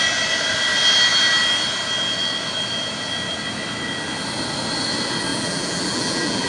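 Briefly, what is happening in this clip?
Boeing 737-200's Pratt & Whitney JT8D jet engines running at low thrust as the airliner rolls slowly past, a steady whine of several held high tones over a rushing noise.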